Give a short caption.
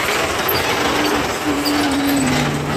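Mahindra CJ 550 jeep driving over a rough, rocky dirt track: the body and loose fittings rattle and clatter over the bumps, with the engine running underneath.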